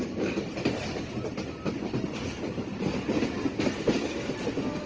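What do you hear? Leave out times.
Passenger train running, heard from aboard: a steady rumble of wheels on the rails with rail-joint clickety-clack throughout.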